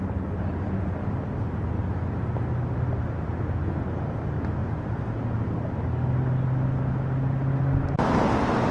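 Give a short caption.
Heavy vehicle engines idling.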